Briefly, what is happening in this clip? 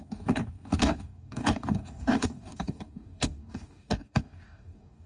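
Clear plastic storage box with clip latches being handled and its lid pressed shut.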